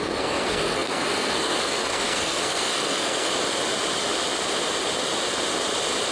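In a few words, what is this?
firework fountain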